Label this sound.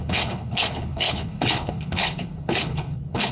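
ratchet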